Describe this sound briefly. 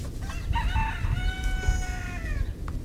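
Chickens clucking in short, quick calls.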